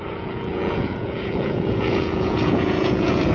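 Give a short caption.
Sukhoi Su-26 aerobatic plane's nine-cylinder M-14P radial engine and propeller running hard.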